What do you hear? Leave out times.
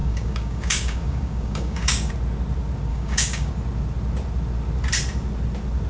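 Hand-squeezed dispensing gun for bite registration material clicking with each pull of its trigger as the material is pressed out through the mixing tip into an impression tray.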